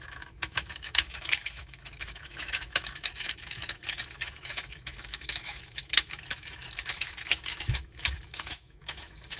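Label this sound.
toy figure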